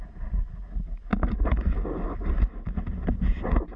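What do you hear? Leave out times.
Leaves and stems brushing and scraping against a moving handheld camera while someone pushes through dense brush, over a constant low rumble of wind and handling on the microphone.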